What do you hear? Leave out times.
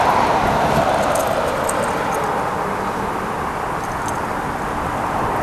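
A vehicle passing by.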